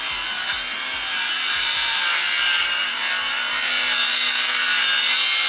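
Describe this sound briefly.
SKIL PWR CORE 20 XP brushless 7-1/4 in. rear-handle cordless circular saw, running on two 20 V batteries, ripping lengthwise through a pressure-treated 6x6 with its 24-tooth carbide-tipped blade. It gives a steady motor whine over the hiss of the cut, holding its pitch under load.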